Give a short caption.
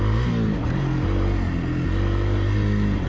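Kawasaki KLX300R dirt bike's single-cylinder four-stroke engine running, its revs rising and falling again and again under the throttle.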